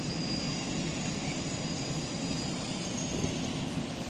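Freight train passing, a steady rumbling noise with no breaks.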